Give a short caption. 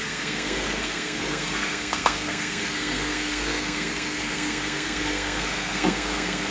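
Homemade single-acting oscillating air engine running on compressed air: a steady hiss of air with a steady hum, and a couple of faint clicks.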